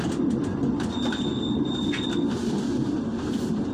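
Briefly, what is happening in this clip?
Passenger train carriage running along the track, a steady low rumble.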